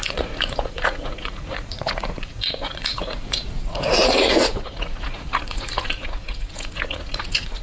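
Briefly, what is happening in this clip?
Close-miked eating of mapo tofu over rice: continuous wet chewing and mouth noises.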